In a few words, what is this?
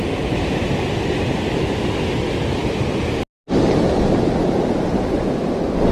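rushing water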